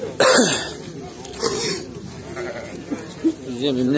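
Sheep bleating amid people's voices, with a wavering call near the end. A loud, sudden harsh burst about half a second in.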